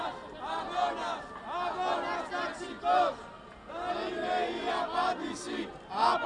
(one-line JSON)
{"title": "Athens. Protesters passing by the parliament - 05.05.2010", "date": "2010-05-05 13:44:00", "latitude": "37.98", "longitude": "23.74", "altitude": "96", "timezone": "Europe/Athens"}